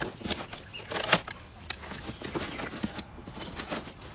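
Cardboard packing inserts being pulled out of a lawnmower's shipping box: scraping and rustling cardboard with scattered knocks and taps.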